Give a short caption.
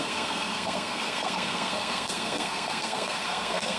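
Hand screwdriver working a screw into a wooden box panel.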